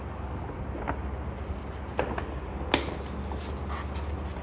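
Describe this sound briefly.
Stiff paper shopping bag being handled and opened.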